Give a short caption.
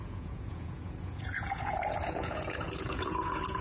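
Water poured into a glass drinking tumbler.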